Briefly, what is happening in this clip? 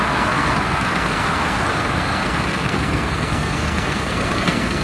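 Vehicle engines running with road traffic noise: a steady low engine rumble throughout.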